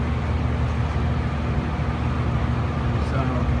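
A steady low machine hum that holds unchanged throughout.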